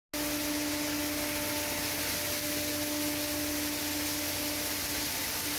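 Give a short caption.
Outboard motor driving a wooden river boat at speed, a steady engine hum with wind on the microphone and water rushing past.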